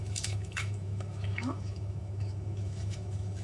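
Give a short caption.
Fresh parsley sprigs rustling and crinkling as they are handled and pushed into a plastic chopper bowl: short crisp crackles.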